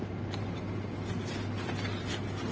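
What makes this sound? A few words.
banknotes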